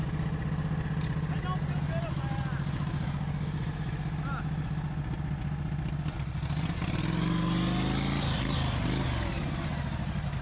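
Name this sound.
garden tractor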